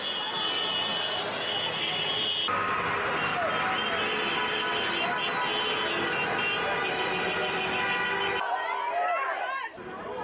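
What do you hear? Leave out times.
Car horns sounding in long steady blasts, several at once, over crowd voices.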